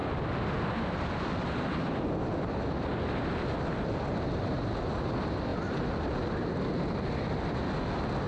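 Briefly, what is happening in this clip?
Skydiving freefall wind blasting the camera microphone: a loud, steady rushing roar with a few brief surges.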